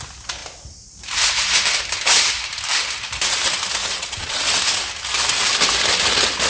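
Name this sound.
aluminium foil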